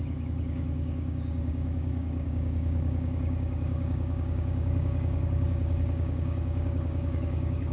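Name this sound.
truck engine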